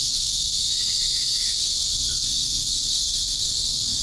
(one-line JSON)
{"title": "中路復育公園, Taoyuan Dist. - under the tree", "date": "2017-07-05 17:09:00", "description": "Cicadas and birds, under the tree", "latitude": "24.96", "longitude": "121.29", "altitude": "117", "timezone": "Asia/Taipei"}